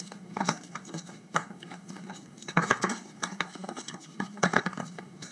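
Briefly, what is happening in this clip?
Bristle brush scrubbing a small metal ratchet part in a pot of liquid, an irregular scratchy rasping with clicks.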